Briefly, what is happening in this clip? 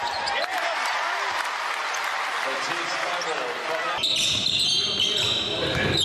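Basketball game sound in a gym: a ball bouncing on the court amid voices.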